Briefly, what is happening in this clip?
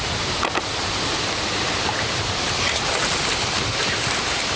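Strong wind blowing across the microphone as a thunderstorm comes in, with choppy lake water lapping. It is a steady, heavy rush with a deep rumble underneath.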